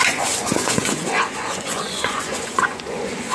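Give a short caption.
Rottweiler making short dog noises as it noses and mouths a yellow ball, with irregular sharp clicks and knocks of teeth and paws on the ball.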